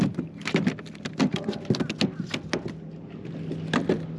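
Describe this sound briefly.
Knocks and thumps on a plastic kayak's deck as a redfish is swung aboard and flops about, many sharp hits in quick succession.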